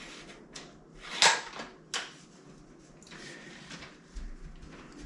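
Handling noise from an airsoft rifle: a few scattered clicks and knocks, the sharpest about one and a half seconds in.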